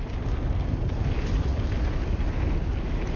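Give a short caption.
Wind buffeting the microphone of a helmet- or bike-mounted camera on a mountain bike riding down singletrack, mixed with the tyres rumbling and the bike rattling over the trail.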